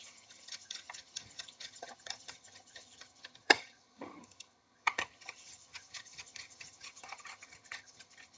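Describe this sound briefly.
Small screws being driven by hand into a laptop's bottom cover with a precision screwdriver: spells of fine scratchy clicking as the bit turns in the screw heads, broken by a few sharp clicks.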